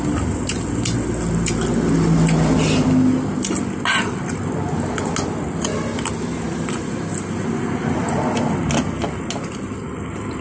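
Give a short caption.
Close-up chewing of soft ripe papaya with bagoong, with wet mouth smacks and many sharp clicks.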